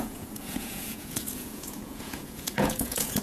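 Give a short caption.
A few short knocks and taps of containers being handled and set down on a table.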